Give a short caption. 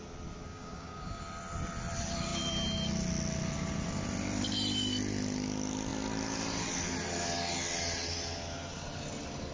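A column of small two-stroke moped engines buzzing past one after another, each swelling and fading as it goes by, often several heard at once.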